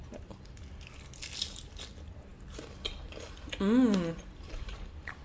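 Close-up chewing of a bite of fried birria queso taco, with small crunches and wet mouth clicks. About four seconds in comes a short closed-mouth "mmm" of approval, rising then falling in pitch.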